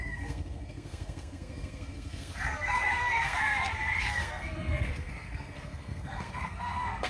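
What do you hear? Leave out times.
Chickens calling in repeated bursts, clucking and crowing, over a steady low hum.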